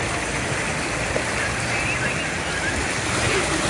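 Small waves washing in over pebbles and rocks at the water's edge, a steady wash of water. Faint voices are heard, and a person's voice starts near the end.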